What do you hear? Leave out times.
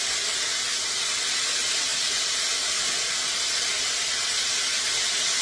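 Strips of marinated tri-tip steak sizzling steadily in a hot frying pan as they sear.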